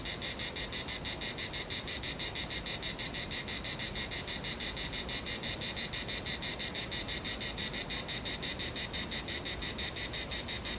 Soundscapes > Nature
Rua Outeiro de São Pedro
Clicara sounds recorded in central Portugal close to a lake, smooth wind in the background
cicara, lake, cricket, insect